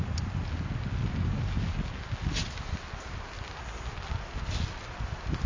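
Wind rumbling on the microphone with rustling, and three brief scratchy sounds about two seconds apart while a homemade alcohol penny stove is being lit.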